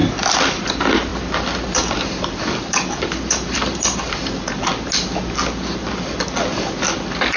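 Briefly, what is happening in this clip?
Close-up chewing of crispy fried chicken: irregular soft crunches and wet mouth clicks, with a few sharper crunches.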